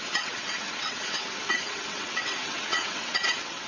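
Kway teow noodles, bean sprouts and scallions sizzling in a hot wok while a metal spatula stirs and tosses them, clinking against the wok about twice a second.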